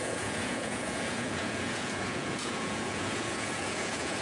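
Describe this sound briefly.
Double-stack intermodal train's container well cars rolling past, a steady rumble of steel wheels on rail with thin, faint wheel squeal running through it.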